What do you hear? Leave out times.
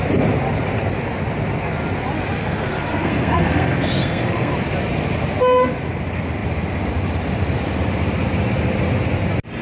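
Street ambience of traffic noise with people's voices in the background.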